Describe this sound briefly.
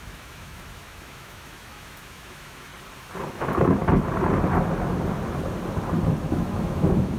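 Heavy rain falling steadily.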